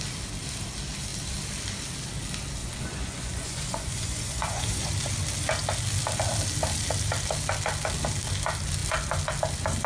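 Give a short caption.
Red chili paste frying in oil in a nonstick pan.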